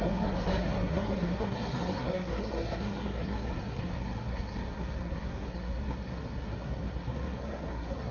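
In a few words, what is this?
freight train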